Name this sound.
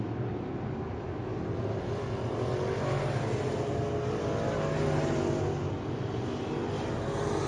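race car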